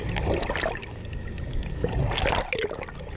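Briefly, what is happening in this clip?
Seawater sloshing and bubbling around a camera held underwater, heard muffled and loud, with a low rumble underneath and a few short knocks.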